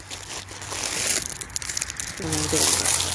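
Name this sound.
rustling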